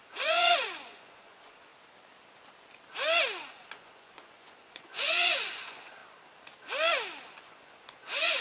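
Small toy electric motor with a plastic propeller, run through a toy RC car's receiver, whirring up and back down in five short bursts as the transmitter is worked. Each burst rises in pitch and then falls away. The receiver is driving the motor both ways, push and pull.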